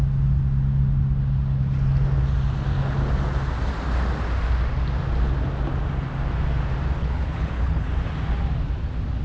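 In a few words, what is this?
ocean waves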